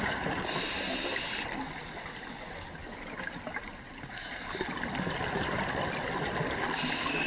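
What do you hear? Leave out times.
Scuba diver breathing through a regulator underwater.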